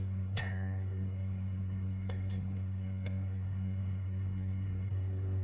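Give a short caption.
A wooden spoon knocking and scraping against a metal pot while stirring onions in oil, with a dozen or so scattered clicks, some leaving a brief ring. A steady low hum runs underneath.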